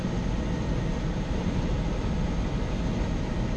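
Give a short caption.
Helicopter in level flight heard from inside the cabin: a loud, steady engine and rotor drone with a few faint steady tones over it.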